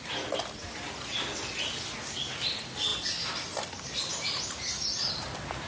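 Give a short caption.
Scattered clicks, taps and scratching as live, string-tied mud crabs are handled and shifted in a plastic crate.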